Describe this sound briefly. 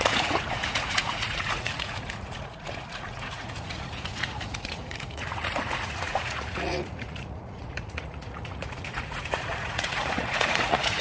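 A golden retriever puppy wading and splashing through shallow pond water.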